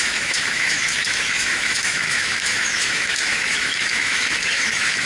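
Outdoor ambience of runners' footsteps pattering lightly on the road, over a steady high hiss with small bird chirps from the roadside trees.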